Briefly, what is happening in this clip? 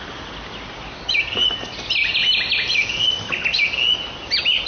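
Nightingale singing: varied phrases of fast repeated notes and trills, broken by short pauses, with other birds calling among them.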